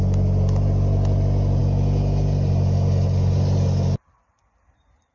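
Nissan Silvia S15's turbocharged SR20DET four-cylinder engine idling steadily, cutting off suddenly about four seconds in.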